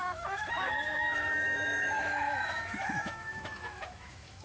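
A rooster crowing once, one long drawn-out crow that fades out about four seconds in.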